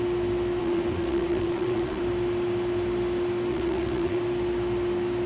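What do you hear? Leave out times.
A single steady pure tone, mid-low in pitch and unchanging, with a faint low hum beneath it.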